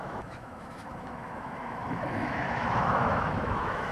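A passing vehicle's noise, swelling to a peak about three seconds in and then fading.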